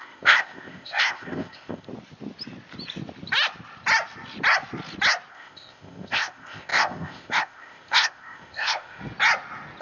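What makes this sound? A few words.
dog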